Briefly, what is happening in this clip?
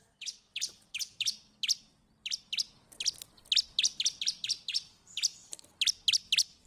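Bar-winged prinia (ciblek) singing.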